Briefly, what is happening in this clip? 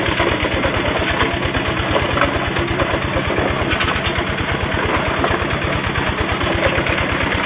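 Engine running steadily, driving rotating drum mills that tumble and grind gold ore with rock, with a few sharp knocks scattered through it.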